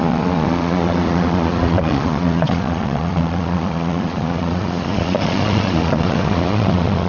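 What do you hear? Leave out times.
Audi RS6's twin-turbo V8 engine running as the car drives through city traffic.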